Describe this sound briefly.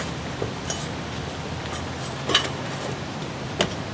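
A handful of faint, scattered clinks and taps as boots and hands meet the rungs of a metal lattice antenna tower during a climb, over a low steady background hum.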